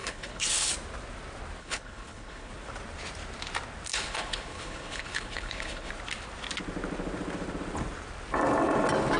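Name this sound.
aerosol spray can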